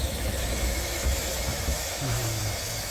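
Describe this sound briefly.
A 15-inch gauge steam locomotive hissing steadily as steam escapes from beneath it, over a low rumble with a few soft knocks.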